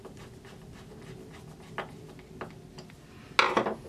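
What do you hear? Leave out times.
Steel bolts, nuts and hardwood blocks handled on a workbench: light clicks and taps throughout.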